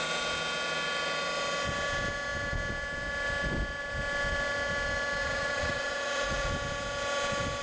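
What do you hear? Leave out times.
Shop-built 5 gpm hydraulic pump, belt-driven by an electric motor, running steadily with a constant hum and whine made of several fixed tones while it pre-lubricates the bearings of a diesel locomotive's engine.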